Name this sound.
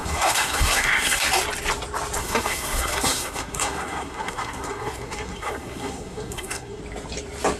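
squeeze bottle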